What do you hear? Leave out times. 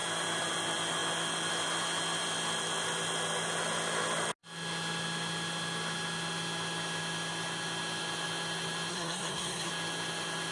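Desktop CNC engraver (Chinese 1310) spindle running steadily.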